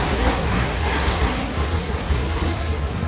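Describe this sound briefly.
Freight train of autorack cars passing close by: a steady rumble and rush of steel wheels rolling on the rails, heaviest in the low end.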